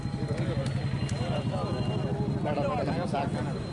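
Several people talking among themselves over a vehicle engine running steadily.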